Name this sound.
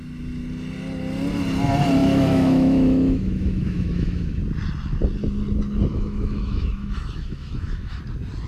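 off-road vehicle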